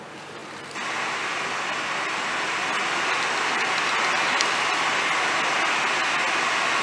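Steady hiss of static-like white noise from the performance soundtrack, coming on suddenly about half a second in.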